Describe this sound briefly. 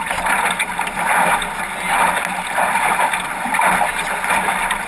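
Water rushing and splashing along the hull of a 505 racing dinghy sailing fast through chop.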